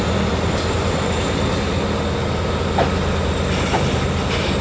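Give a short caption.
Container freight train of JR Freight Koki 107 flat wagons rolling past at low speed as it pulls out of the station, a steady rumble of wheels on rail.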